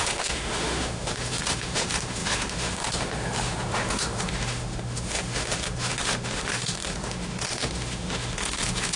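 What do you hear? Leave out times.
Scissors snipping through the thin, crisp crust of overflowed batter around freshly baked bungeoppang, a run of irregular crackling snips and crunches.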